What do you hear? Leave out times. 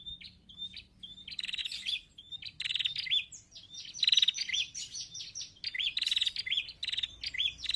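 Female prenjak calling.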